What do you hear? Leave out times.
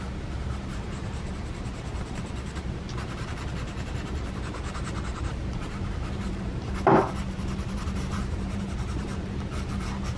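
Coloured pencil scratching across paper in shading strokes.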